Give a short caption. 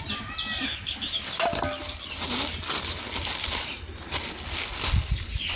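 Small birds chirping in quick repeated calls, with short clinks and scrapes of a metal spoon against steel dishes.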